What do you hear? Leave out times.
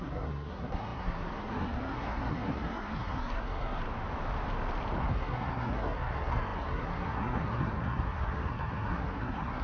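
Road traffic noise, with cars and trucks passing in the next lane. Steady, fluttering wind noise on the microphone of a camera carried on a moving bicycle runs underneath it.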